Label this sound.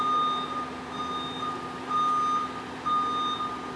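reversing alarm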